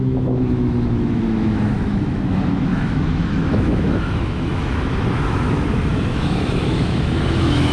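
A motor vehicle's engine hum falling in pitch and fading near the start, then a steady rushing noise of riding along a road.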